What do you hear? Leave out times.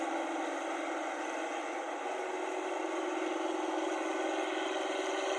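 New Holland 8060 combine harvester running steadily while harvesting rice: a continuous engine drone with the whir of its machinery.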